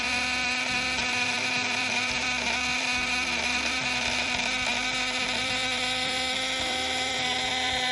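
Homemade contact-breaker (points) shocker circuit running: the points vibrate rapidly, interrupting battery current through an ignition coil, and give a steady, loud electric buzz with many overtones.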